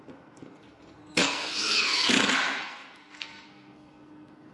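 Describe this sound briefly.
Cordless drill-driver driving screws through plywood gussets into timber: a few short bursts of the motor.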